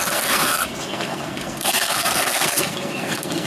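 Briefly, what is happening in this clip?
Fresh banana leaves rustling and crinkling in irregular bursts as hands tear, roll and stuff them into a green bamboo tube.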